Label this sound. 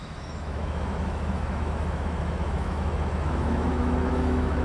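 train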